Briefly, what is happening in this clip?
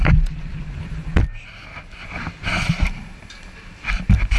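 Wind rumbling and buffeting over a frisbee-mounted GoPro as it spins through the air, broken by several sharp knocks as the disc is caught and handled.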